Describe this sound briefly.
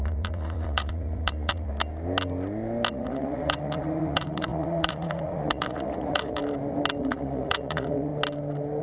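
Lada Niva's four-cylinder engine running close by with a steady low drone.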